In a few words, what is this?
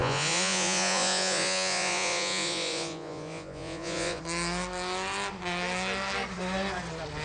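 car engine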